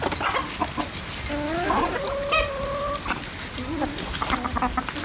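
Chickens clucking, with scattered sharp taps.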